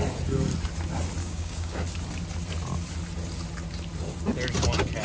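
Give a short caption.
American bison grunting at irregular intervals as the herd mills around close by, over a steady low hum.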